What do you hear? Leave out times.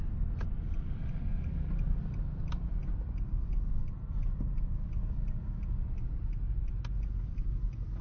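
Inside the cabin of a Nissan Patrol on the move, its 5.6-litre petrol V8 gives a steady low rumble under tyre and wind noise.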